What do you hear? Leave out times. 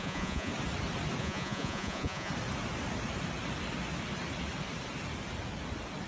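Steady wind and surf noise, with no single event standing out.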